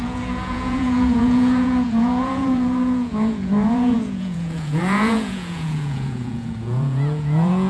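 Side-by-side UTV engine revving hard under heavy throttle. Its pitch holds high, sags, jumps up and back down quickly about halfway through, then climbs again and holds high near the end.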